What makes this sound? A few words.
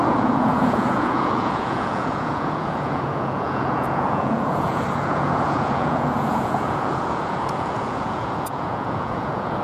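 jet airliner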